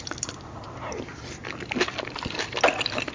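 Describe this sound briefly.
Close-miked chewing and wet mouth sounds of someone eating sauce-drenched seafood.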